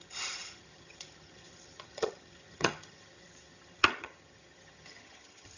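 Dry baker's yeast granules sliding off a metal spoon into a stainless steel bowl with a short hiss, followed by three light metallic clinks of the spoon against metal, over a faint steady hum.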